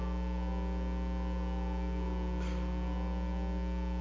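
Steady electrical mains hum, a low buzz with many overtones, running unchanged on the recording. A brief faint noise comes about two and a half seconds in.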